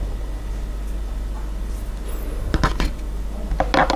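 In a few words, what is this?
plate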